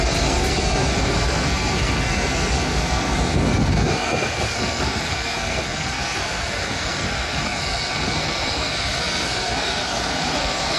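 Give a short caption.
Antonov An-124-100's four D-18T turbofan engines running with steady jet noise as the freighter rolls along the runway.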